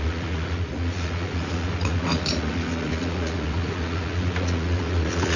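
A metal spoon clicking and scraping in a glass bowl of dipping sauce: a few light clinks about two seconds in and again near the end, over a steady low hum.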